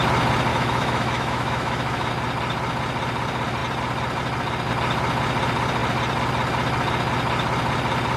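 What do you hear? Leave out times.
Truck engine running with a steady drone.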